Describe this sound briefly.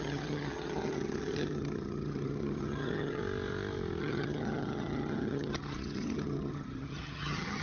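Dirt bike engine heard from on board, revving up and down over and over as the throttle is opened and closed around a motocross track.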